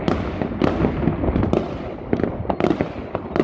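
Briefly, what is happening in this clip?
Many fireworks going off at once across the area: a dense, continuous run of overlapping bangs and crackles with no pause.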